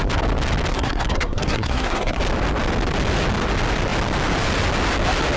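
Loud wind buffeting on the microphone while riding at speed in an open vehicle, over a steady rumble of engine and tyres on the wet road.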